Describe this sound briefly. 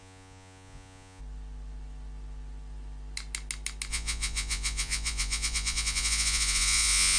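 Super EZ graver handpiece hammering a 120° carbide cutter into 304 stainless steel. Its strikes start as separate rapid clicks and speed up into a continuous buzz as the foot pedal raises the strike rate.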